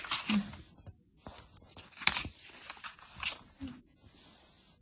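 Glossy paper catalogue pages rustling and being turned by hand, with a few crisp crackles of paper about half a second, two seconds and three and a half seconds in.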